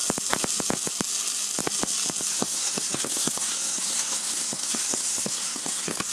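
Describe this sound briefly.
Stick-welding arc crackling and sizzling steadily on a 70-amp capping run with low-hydrogen rods.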